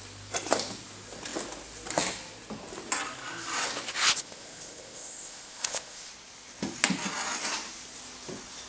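Scattered knocks, clicks and scuffing noises in a small room, about ten over the few seconds, with two longer scrapes about three and seven seconds in.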